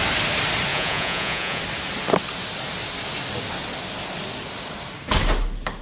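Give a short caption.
Heavy thunderstorm rain pours steadily.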